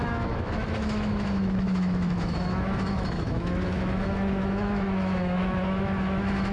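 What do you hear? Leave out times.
Dirt-track race car's engine at racing speed, heard from inside the cockpit.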